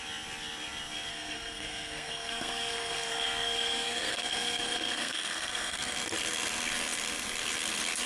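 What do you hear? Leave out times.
Small electric K'nex motor running steadily, a hum that wavers slightly in pitch as it drives the ball machine. A few sharp clacks sound over it.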